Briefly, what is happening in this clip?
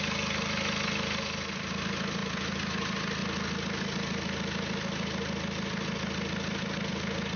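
International Harvester 444 tractor's diesel engine idling steadily.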